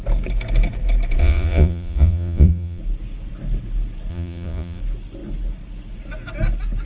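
Water sloshing and slapping against a small sailboat's hull as it moves through light chop, with wind buffeting a deck-mounted action camera and a few sharp knocks about one and a half to two and a half seconds in.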